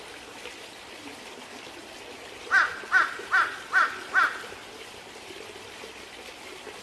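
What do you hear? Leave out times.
A small valley stream trickling steadily.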